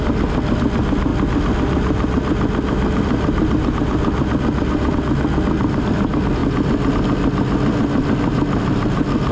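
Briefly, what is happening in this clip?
Cat D3 bulldozer's diesel engine running steadily.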